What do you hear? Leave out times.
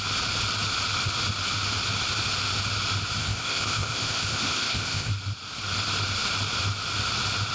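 Steady road and wind noise of a car cruising at highway speed, with a constant low drone under a broad rushing hiss.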